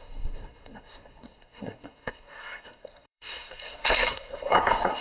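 Kitchen utensils being handled: a whisk tapping and scraping in a stainless steel saucepan and glass bowls clinking on a wooden board. Faint scattered taps at first, with louder, quicker clinks near the end.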